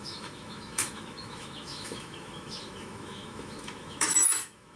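A small steel wrench clicking sharply against the bar nut of an electric pole chainsaw twice, then a brief loud metallic clatter with a ringing about four seconds in as the wrench is set down on a tile floor.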